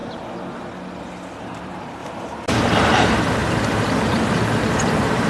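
Steady outdoor background noise with a faint low hum. About two and a half seconds in it jumps abruptly much louder and hissier, as the sound switches to another recording.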